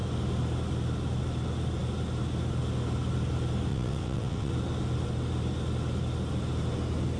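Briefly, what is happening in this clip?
Small propeller plane's engine and propeller running steadily in flight, heard from inside the cabin: a constant low hum that doesn't change in pitch or level.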